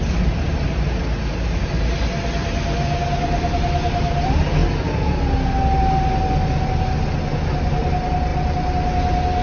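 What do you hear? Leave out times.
VDL SB200 single-deck bus's diesel engine running under way, heard from inside the saloon.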